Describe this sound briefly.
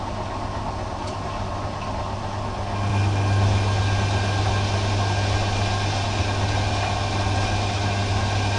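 Hoover Quattro 1100 front-loading washing machine running mid-cycle: a steady low hum.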